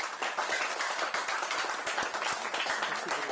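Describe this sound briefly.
Audience applause: a few first claps.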